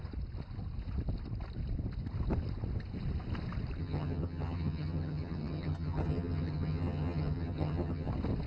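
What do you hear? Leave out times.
Wind buffeting the microphone in a Force 4 breeze, over water rushing and splashing past the hulls of a trimaran sailing canoe under way. A steady loud rumble that swells and dips with the gusts.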